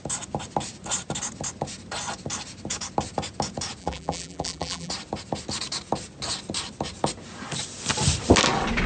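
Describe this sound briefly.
Felt-tip Sharpie marker writing on a sheet of paper on a wooden desk: many short, quick scratching strokes as letters are drawn.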